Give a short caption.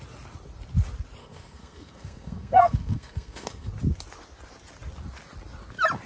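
Segugio Italiano hounds giving tongue while working a scent through scrub.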